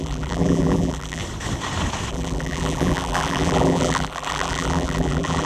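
Wind buffeting the microphone of a camera worn while skiing downhill fast, mixed with the hiss and scrape of skis on packed snow. The noise swells and eases in waves every second or so.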